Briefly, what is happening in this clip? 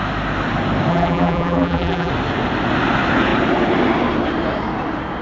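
Road traffic on the road beside the track: a steady car noise.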